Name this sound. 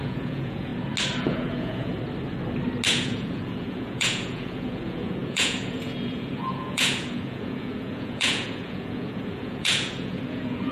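cricket bat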